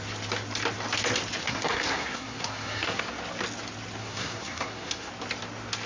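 Live land crabs' legs and claws clicking and scraping on a plastic tub as a hand reaches in among them and lifts one out. The clicks are irregular and busiest a second or two in, over a steady low hum.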